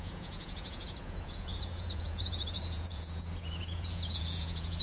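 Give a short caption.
Small birds chirping, with quick high trills coming several times, over a low hum.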